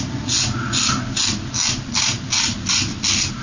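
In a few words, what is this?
safety razor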